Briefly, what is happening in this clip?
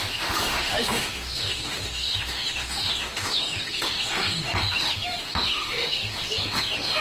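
A basketball being played on a dirt court: the ball thuds now and then as it is dribbled and shot, with a few shouts from the players. Under it runs a constant high chirping of birds.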